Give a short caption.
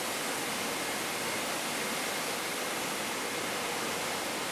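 Blowers of a stainless steel air drying line forcing air down through overhead nozzles onto a mesh conveyor: a steady, loud rush of air with a faint high whine.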